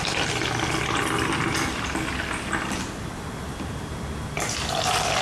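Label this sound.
liquid pouring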